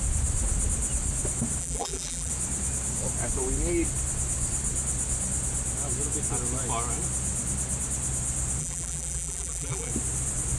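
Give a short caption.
Steady high-pitched drone of insects.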